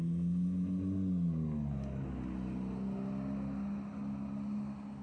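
A car engine running loudly as it drives by: its note climbs slightly, drops about one and a half seconds in, then holds steady.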